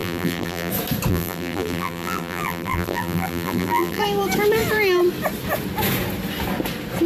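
Very young American Bully puppy, eyes just opened, whimpering and squealing in short high squeaks, with a longer wavering cry about four seconds in.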